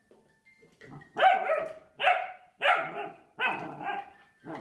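German Shepherd puppy barking repeatedly, about five barks in a steady rhythm, beginning after a quiet first second or so.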